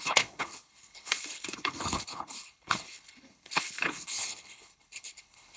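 Pages of a paper instruction manual being turned and handled, with short, intermittent rustles and flaps of paper.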